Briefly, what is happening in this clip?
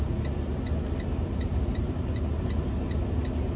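Semi-truck diesel engine running steadily at idle, heard from inside the cab.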